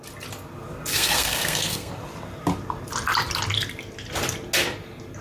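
Water poured from a plastic bottle into a stainless steel measuring cup, an uneven splashing stream with a few sharper splashes.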